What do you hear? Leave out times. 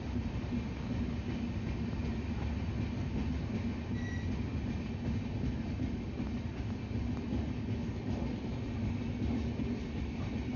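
Indian Railways passenger coach running slowly through a station, heard from inside at an open window: a steady rumble of wheels on rail with a constant low hum.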